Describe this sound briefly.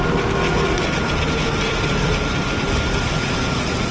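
Electric bike motor whining over a steady rushing noise.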